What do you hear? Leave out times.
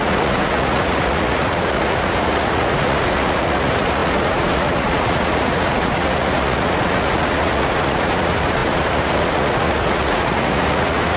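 Loud, steady rush of wind over a wing-mounted camera on a Sonex light aircraft in flight, an even noise with no engine tone standing out.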